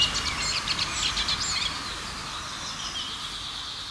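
Outdoor ambience of songbirds chirping and whistling over a low rumble, the chirps busiest in the first two seconds and the whole sound slowly fading out.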